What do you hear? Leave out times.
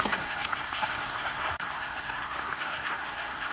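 A person eating from a seafood dry-pot.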